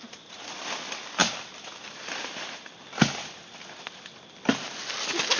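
Three sharp chopping knocks on wood, about a second and a half apart, as a tree stump holding a wild bee nest is cut into. Near the end, loud rustling and crackling of dry leaves and brush begins as someone moves off quickly through the undergrowth.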